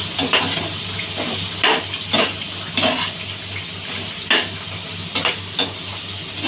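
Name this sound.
stir-frying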